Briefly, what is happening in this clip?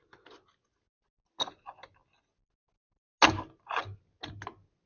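Scattered clicks and knocks of a plastic air filter housing being handled and pressed into place on a small mower engine.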